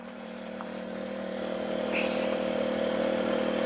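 Small portable generator running at a steady speed, a constant hum that grows gradually louder.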